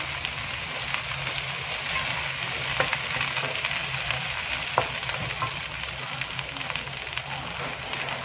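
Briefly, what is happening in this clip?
Sliced okra with onions and chillies sizzling steadily as it stir-fries in hot oil in a nonstick wok, with a wooden spatula now and then clicking and scraping against the pan.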